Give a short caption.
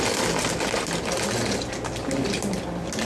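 Rummaging through small hard plastic pieces.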